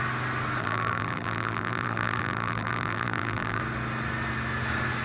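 Wire-mesh fence panel welding and bending line running: a steady mechanical hum under a constant hiss, with no separate knocks.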